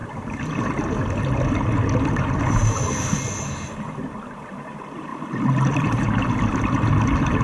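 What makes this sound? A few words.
scuba regulator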